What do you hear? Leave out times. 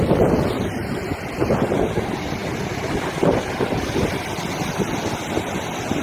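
Wind buffeting the microphone in gusts over the wash of waves breaking on a beach.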